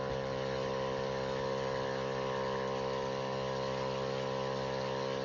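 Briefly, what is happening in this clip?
Small engine running at a steady, unchanging speed, one even drone throughout.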